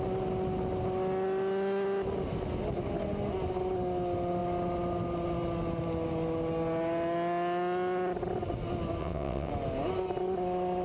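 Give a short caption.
A 250cc two-stroke superkart engine running hard, heard from onboard.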